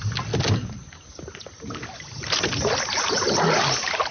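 Water sloshing and splashing around a man wading chest-deep in a bayou, reaching under the surface for a catfish, building up over the second half; a single sharp knock about half a second in.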